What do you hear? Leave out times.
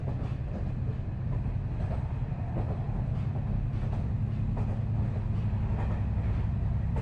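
KiHa 40 series diesel railcar running at speed, heard from inside the car: the steady drone of its diesel engine under irregular clicking of wheels over rail joints.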